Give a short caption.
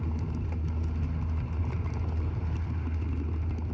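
Model railway train, an electric locomotive hauling passenger coaches, rolling past on track laid without cork underlay. The camera rests on the rails beside a turnout, which picks up a loud, steady low rumble carried through the track, with rapid clicks of the wheels over rail joints.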